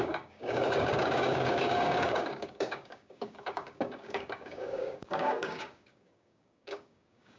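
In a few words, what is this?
sewing machine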